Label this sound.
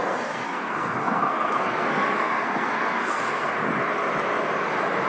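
traffic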